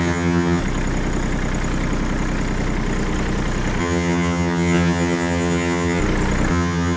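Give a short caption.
Kubota compact tractor's diesel engine idling steadily.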